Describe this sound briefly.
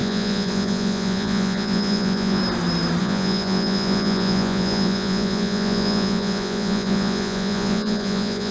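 RC aircraft's motor and propeller running steadily, heard through its onboard camera's microphone.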